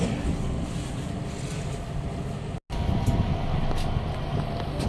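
Low, steady rumble of a Hitachi lift as its doors close and the car sets off, with a few light clicks. The sound cuts out completely for a split second about three seconds in.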